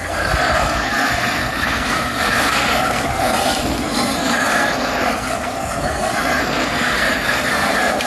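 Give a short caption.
Arrma Mojave 6S RC trucks' brushless electric motors running at speed, with the trucks' tyres churning loose dirt.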